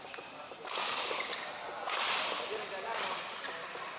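Badminton rackets striking a shuttlecock in a rally: two sharp, loud cracks a little over a second apart, then a lighter hit, each echoing through the sports hall.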